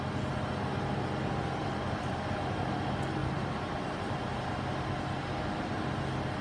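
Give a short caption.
Class 158 diesel multiple unit standing still with its diesel engine idling: a steady low hum.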